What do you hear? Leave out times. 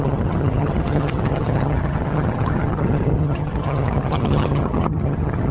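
Wind buffeting the microphone as a Polygon Siskiu T8 mountain bike coasts down a rocky dirt singletrack. The tyres crunch over the trail and the bike rattles with many small knocks over the rocks.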